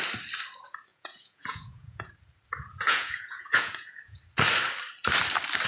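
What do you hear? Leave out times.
A series of about five sudden crashes during a coconut harvest high in the palms, each dying away quickly.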